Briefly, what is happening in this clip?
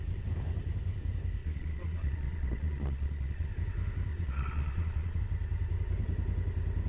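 Motorcycle engine running with road and wind rumble while riding.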